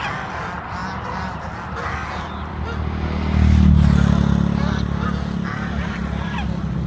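A flock of domestic geese honking, many short calls overlapping one another. About three and a half seconds in, a louder low rumble swells and then fades over a couple of seconds.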